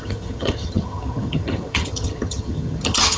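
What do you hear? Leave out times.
Cardboard product box being handled and opened: scattered taps and clicks, scraping and rustling as it is turned and slid, with a few dull thumps.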